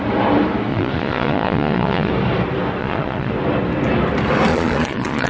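A jet airliner flying over: a loud, steady rumble of its engines. Camera handling clicks come in near the end.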